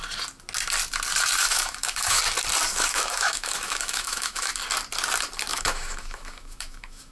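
A foil trading-card pack being torn open and crinkled by hand: a dense crackling rustle that starts about half a second in and lasts about five seconds, followed by a few light clicks.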